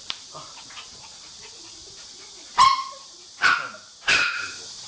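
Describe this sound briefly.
Maltese dogs barking excitedly, eager to have their walking vests put on first.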